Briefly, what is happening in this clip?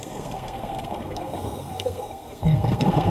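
Scuba diver's exhaled breath bubbling out of the regulator, heard underwater.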